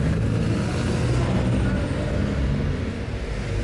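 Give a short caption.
Street traffic: a city bus and other vehicles running and passing close by, a steady low engine rumble.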